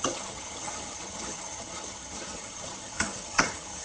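Chicken karahi masala sizzling in a metal karahi as it is stirred and fried down (bhuna) with a metal spoon, with a few sharp clicks of the spoon against the pan, the two loudest near the end.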